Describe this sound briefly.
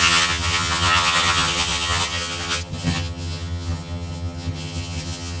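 Abrasive paper rubbed by hand over a painted part of an old Salter spring scale.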